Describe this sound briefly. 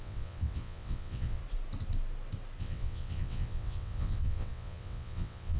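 Computer keyboard keystrokes and mouse button clicks, irregular and scattered.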